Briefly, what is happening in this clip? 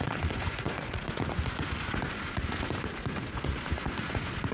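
Fireworks display.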